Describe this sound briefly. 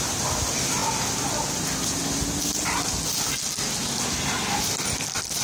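Two dogs play-fighting, a Greater Swiss Mountain Dog and a tan dog, with short scattered dog sounds.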